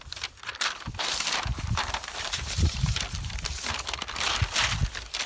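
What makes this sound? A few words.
paper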